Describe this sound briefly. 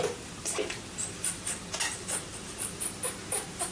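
A toothbrush scrubbing against a plush toy's fur in short strokes.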